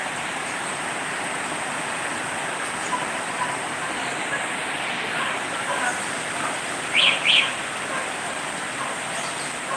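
Steady hiss of heavy tropical-storm rain, with two short high bird chirps a little past the middle.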